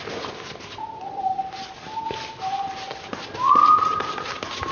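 A person whistling a slow tune of held notes, the highest and loudest about three and a half seconds in, over the soft repeated swish of a paint brush stroking down a plastered wall.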